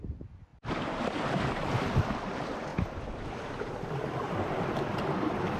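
Seaside wind and surf rushing over a close action-camera microphone: a loud, steady roar of noise that starts suddenly about half a second in, with a few small knocks from handling. Before that, a quieter low rumble of the sea.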